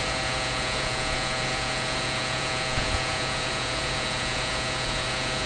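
Steady electrical hum and hiss with several faint fixed tones, and two soft low thumps about two and a half seconds in.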